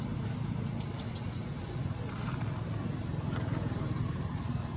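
A steady low engine drone, with two brief high chirps about one and a half seconds in.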